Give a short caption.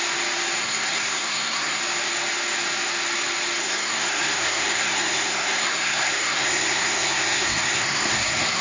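Sawmill band resaw running and ripping long timber boards lengthwise, a steady high hiss over a constant low hum.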